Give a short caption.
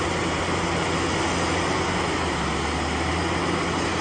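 Caterpillar 6015B hydraulic mining excavator's diesel engine running steadily under load while it digs, a deep even hum with machinery noise over it.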